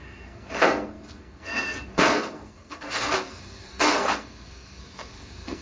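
A hot steel bar and tongs clanking and scraping against the forge opening as the bar is put back into a running propane forge: five loud clanks in the first four and a half seconds, then two faint ones. The forge's burners keep up a steady rushing sound underneath.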